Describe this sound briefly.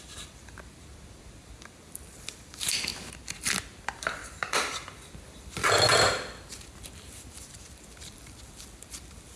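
Hard plastic case being handled.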